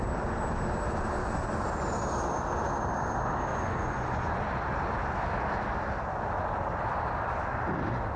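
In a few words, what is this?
RC jet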